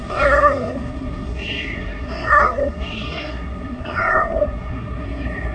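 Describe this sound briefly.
A mother cat and her grown kitten meowing back and forth, about a dozen short calls that fall in pitch.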